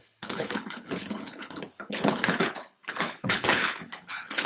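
Objects being picked up and moved around by hand: a dense run of irregular clatters, clicks and knocks.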